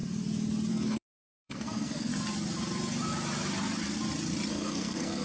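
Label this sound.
engine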